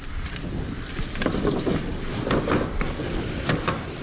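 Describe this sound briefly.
Mountain bike being ridden fast over rough ground: wind rushing over the microphone.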